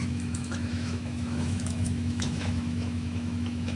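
Steel fork cutting into a soft egg roll and clicking against a steel plate: scattered faint taps, with a sharper click about two and a half seconds in and another at the very end. A steady low hum runs underneath.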